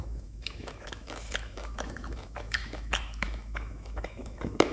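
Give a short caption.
Close-miked biting and chewing of a chocolate-coated ice cream bar, the chocolate shell crunching in many short, irregular cracks.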